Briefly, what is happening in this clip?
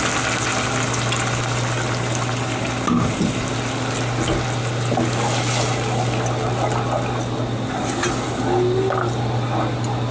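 Browned rice in a hot pot sizzling as the tomato liquid goes in.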